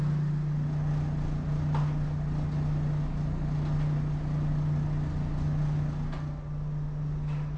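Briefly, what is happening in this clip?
Steady low hum and rumble of the ferry's machinery heard inside the ship.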